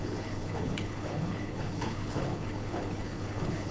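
A deck of playing cards handled in the hands during a card trick: faint ticks and one sharper click of the cards about a second in, over a steady low room hum.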